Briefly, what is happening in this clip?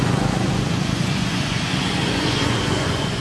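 A passing motor vehicle's engine.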